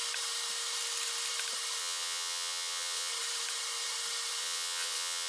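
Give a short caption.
A steady hiss under a constant hum, with a few faint ticks.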